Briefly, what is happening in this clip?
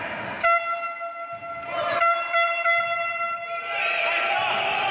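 Volleyball struck in a rally, a handful of sharp slaps echoing in a sports hall, over shouting voices. A horn sounds long steady blasts.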